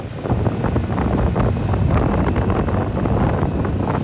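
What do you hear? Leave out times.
Yanmar EX26Z boat's engine running hard under way on a sea trial, with the rush of the wake and wind.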